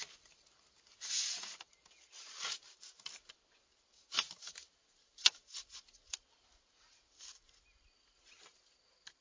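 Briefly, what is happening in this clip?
Split bamboo strips and poles being handled and laid across each other on grass: irregular rustling and scraping with a few light clicks and knocks.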